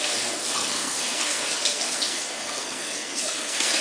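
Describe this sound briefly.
Handheld shower sprayer running steadily, its water spraying onto a person's hair and splashing into a salon shampoo basin.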